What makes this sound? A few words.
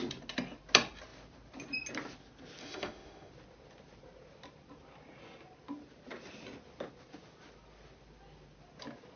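sewing machine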